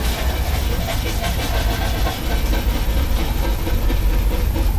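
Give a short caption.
A steady low machine hum, with two short hissing bursts.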